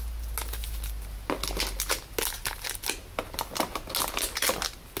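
Booster packs and their plastic and foil packaging crinkling and rustling as they are handled, with many small irregular crackles.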